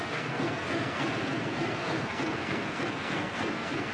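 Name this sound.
crowd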